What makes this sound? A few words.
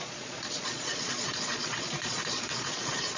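paint mixing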